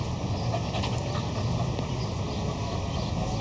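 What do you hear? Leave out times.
Fox terrier jumping at a ball hung on a rope and landing on grass.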